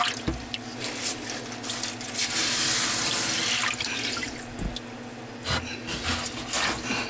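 Water dripping and splashing in an aquarium as hands work in the tank, with a few light knocks about half a second in and near five and six seconds.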